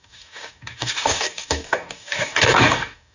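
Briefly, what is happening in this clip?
Foam board parts being handled and shuffled on a cutting mat: irregular rustling, sliding and scraping in three bouts.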